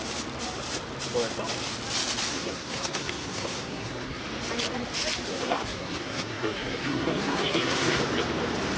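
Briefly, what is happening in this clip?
Plastic bags rustling and crinkling as food is scooped into a clear bag and the bags are handled, with short crackles throughout. Under it runs a steady street background of traffic hum and occasional voices.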